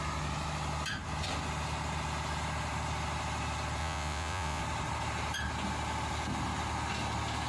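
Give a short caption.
A 50-ton LiuGong excavator's diesel engine running steadily.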